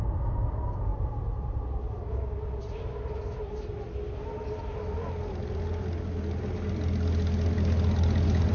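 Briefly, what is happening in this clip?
A deep, steady vehicle rumble under blowing wind.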